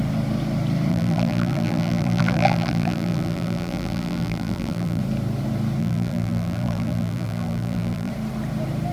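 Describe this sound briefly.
A motorboat engine running steadily with a low, droning hum.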